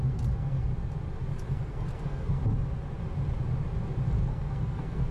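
Steady low rumble on a Boeing 737NG flight deck while the aircraft taxis, its engines at idle.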